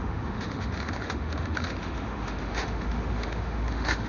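Crisp packet being handled, giving a few short, sharp crinkles, over a steady low rumble.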